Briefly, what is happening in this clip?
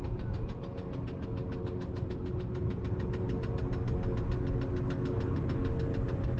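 Vekoma Boomerang roller coaster train running its course after release from the lift spike.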